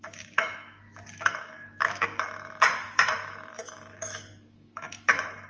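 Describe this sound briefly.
A metal spoon chopping boiled egg and crushed eggshell on a ceramic plate: repeated irregular clicks and taps of metal against china, over a low steady hum.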